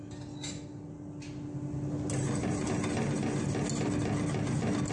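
Wire whisk stirring hot chocolate milk in a stainless steel pan: metal scraping and swishing against the pan that starts about two seconds in and goes on steadily, after a couple of faint clicks.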